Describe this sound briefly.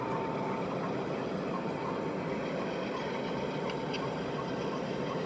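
G-scale model hopper cars rolling along the track, a steady rolling clatter of wheels on rails with light clicks repeating at short intervals and a faint squeal that fades in and out.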